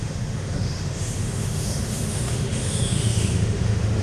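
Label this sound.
ambience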